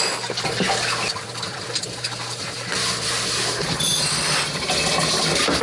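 Roasted coffee beans poured from a bag into a glass canister: a continuous rushing rattle, with beans clicking against the glass. It gets louder about four seconds in.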